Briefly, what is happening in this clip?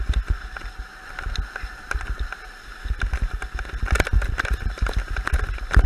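Mountain bike ridden fast downhill on a bumpy dirt singletrack.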